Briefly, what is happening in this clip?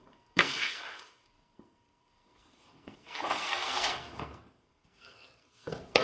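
A Festool guide rail, track saw and wood being handled on a workbench.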